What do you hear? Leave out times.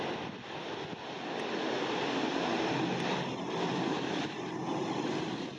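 A De Havilland Canada Dash 8-300's twin Pratt & Whitney Canada PW123 turboprops running as the airliner taxis past after landing.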